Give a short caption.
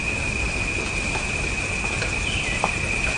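Wild bird and insect ambience.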